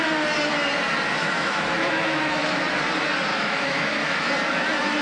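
Several two-stroke racing kart engines running at high revs as a pack of karts races past, a blend of engine notes rising and falling in pitch as they change speed through the corners.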